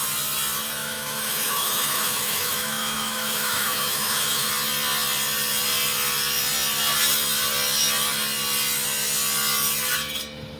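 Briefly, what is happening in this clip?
Table saw ripping a long board.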